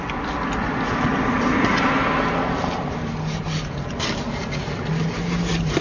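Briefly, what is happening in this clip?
Takeout food containers and a plastic bag being handled inside a car cabin: scrapes, rustling and a few sharp clicks. Underneath is a steady low hum with two slow swells of passing traffic, and faint voices now and then.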